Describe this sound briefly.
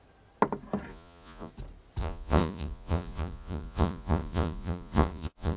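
Stone pestle pounding red chilies and garlic in a stone mortar.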